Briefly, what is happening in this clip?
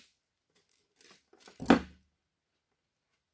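Hand wire cutters snipping through automotive harness wires to trim them to even length, with light rustling and clicking as the wires are handled.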